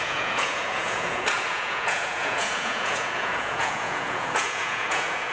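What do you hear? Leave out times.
Ice hockey skating and puck handling on a rink: a steady scraping hiss of skate blades on the ice.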